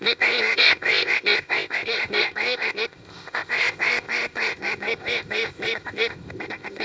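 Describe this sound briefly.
Waterfowl calling: quacks and honks repeated rapidly in long runs, in several bursts with brief pauses between them.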